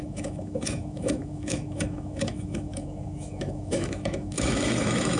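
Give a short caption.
Plastic LEGO Technic gearless crank-and-linkage transmission worked by hand.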